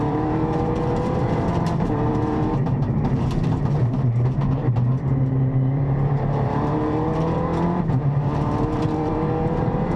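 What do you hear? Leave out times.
Rally car's engine heard from inside the cabin, revving up again and again and dropping in pitch at each gear change, with the car being driven hard on a stage.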